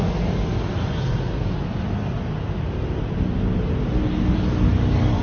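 Road traffic: motorcycles and cars passing, a steady hum of engines and tyres, with a low engine drone joining about halfway.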